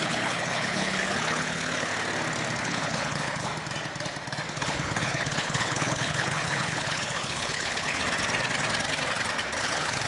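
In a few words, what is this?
motorcycle engine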